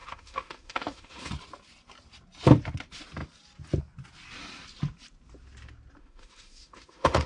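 Handling noises as hands work on a small air-purifier unit and its fittings: scattered clicks and knocks, two loud thunks about two and a half seconds in and again about seven seconds in, and a brief rustle around four and a half seconds in.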